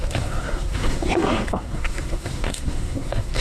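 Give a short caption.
Close-miked eating of a pork-floss-coated, cream-filled bun: biting and chewing, with a steady stream of small crisp clicks and crunches and moist mouth sounds.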